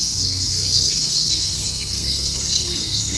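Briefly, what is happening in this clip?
Outdoor ambience of birds chirping and twittering continuously at a high pitch, over a low rumble.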